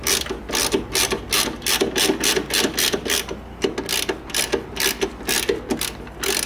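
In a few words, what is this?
ratchet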